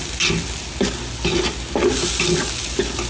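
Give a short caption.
Wooden spatula stirring and scraping sliced potatoes and onions around an aluminium pot, with irregular knocks and scrapes against the metal over a steady sizzle of frying.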